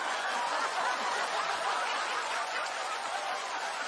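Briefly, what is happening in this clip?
A studio audience laughing, many voices together in a dense, steady wash.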